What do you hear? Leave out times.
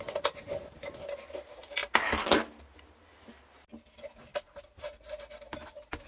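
Hands rubbing a cloth over a rusty 1940s metal bicycle lamp and taking it apart: scattered scratching and rubbing with small metal clicks and taps.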